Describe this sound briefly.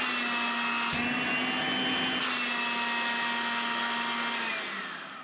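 Makita CL282FD 18V brushless cordless stick vacuum switched on and running with a high motor whine.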